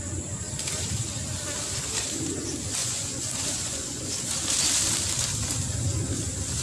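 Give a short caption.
Outdoor ambience: a steady high-pitched insect buzz over low, uneven rustling and handling noise, with a few sharp clicks.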